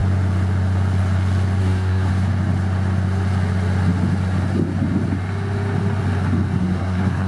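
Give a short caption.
Komatsu D53P crawler bulldozer's diesel engine running with a steady low drone.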